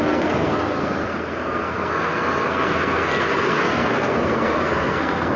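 Steady outdoor background noise with no distinct events, swelling slightly about two and a half to three and a half seconds in.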